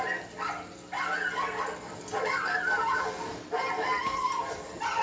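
A dog whining and yipping: a run of short, high, wavering cries with brief pauses between them.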